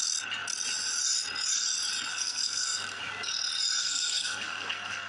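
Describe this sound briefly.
Small wood lathe running with a steady whine, and a turning tool scraping the spinning wooden spindle in several spells of hiss.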